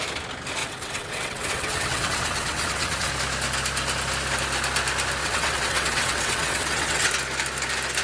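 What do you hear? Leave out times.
John Deere 5050E tractor's three-cylinder diesel engine running steadily under load, with the front-mounted Vasundhra Super reaper's cutter bar chattering as it cuts standing paddy.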